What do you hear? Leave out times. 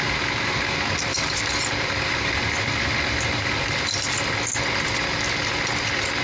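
Scattered light clinks and taps as pattern pieces are lifted out of a sand mold.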